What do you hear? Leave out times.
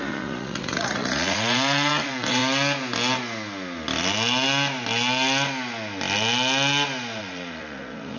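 Stihl chainsaw sawing a palm log.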